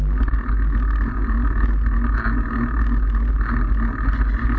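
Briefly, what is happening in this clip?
Wind buffeting the microphone of a handlebar-mounted camera on a moving bicycle, mixed with tyre and road noise, steady throughout.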